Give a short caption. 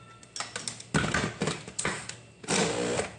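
Clicks and knocks as the motor unit of a Moulinex mini chopper is set onto its bowl.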